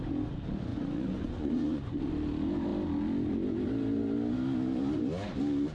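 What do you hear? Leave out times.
Gas Gas EC 250 two-stroke enduro motorcycle engine, heard on the bike as it is ridden, its revs rising and falling constantly with the throttle and dipping briefly now and then over rough ground.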